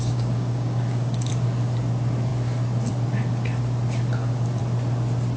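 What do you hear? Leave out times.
A steady low hum, with scattered faint clicks and rustles from a person's hands, mouth and clothing while signing.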